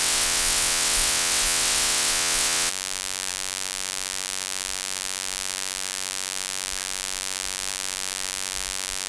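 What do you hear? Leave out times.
Steady electrical mains hum, buzzy with many evenly spaced overtones, over a constant hiss.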